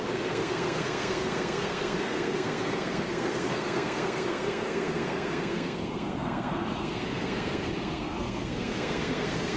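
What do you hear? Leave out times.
New York City subway trains running through the station: a steady heavy rumble of wheels on rail.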